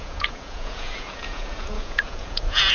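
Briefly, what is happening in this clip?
Wind buffeting the microphone with a steady low rumble.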